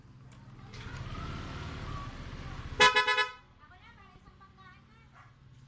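Yamaha Aerox scooter being started: a rising whirr and rumble for about two seconds, then one short horn toot about three seconds in. The engine is being re-enabled after the GPS tracker's remote shutdown relay was released by text command.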